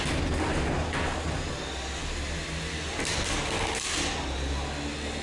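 3 lb combat robots colliding in the arena: Ti's weapon striking Fallout with a handful of sharp metallic hits over a steady low hum, tearing at Fallout's wheels and underside.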